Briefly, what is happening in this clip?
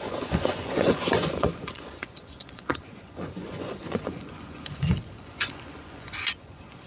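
Metallic clicks and clatter from handling a SOTO Regulator Stove: its folding wire legs swung out and the stove set down on a slatted table.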